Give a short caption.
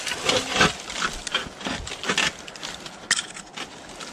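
Dry fallen leaves and brush crunching and rustling underfoot.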